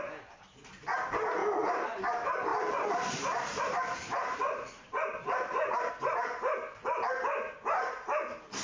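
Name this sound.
dog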